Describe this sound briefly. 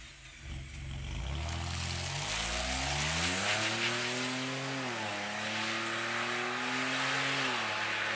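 Ford F-150 Tremor's 3.5L EcoBoost twin-turbo V6 through a Borla ATAK exhaust, accelerating hard. The pitch climbs and falls back several times as it goes up through the gears.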